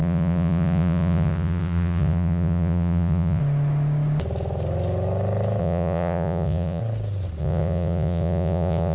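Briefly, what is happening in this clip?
Toyota 86's 2.0-litre flat-four engine and exhaust, fitted with an aftermarket DC Sports overpipe, heard from inside the cabin while driving. The engine note climbs steadily in pitch over several long stretches, breaking off and dropping back a few times. The owner finds it sounds about the same as with the stock pipe.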